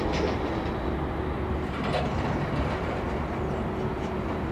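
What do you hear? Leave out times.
Distant jet engines of a taxiing Boeing 747-400 freighter at low thrust, a steady rumble with a faint whine.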